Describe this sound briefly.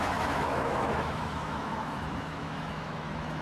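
A car driving past on the street.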